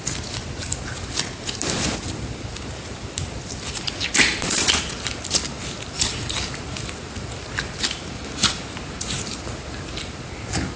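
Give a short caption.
Clear red slime handled by hand: pulled from its plastic cup, stretched and pressed into a glass bowl, making scattered sticky pops and clicks.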